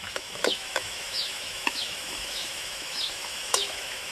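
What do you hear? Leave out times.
Diced potatoes frying in hot oil in an aluminium wok.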